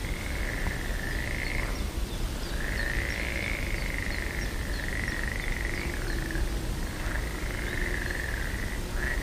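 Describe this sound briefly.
A chorus of frogs calling continuously, with many calls overlapping into an unbroken, fairly high-pitched wash.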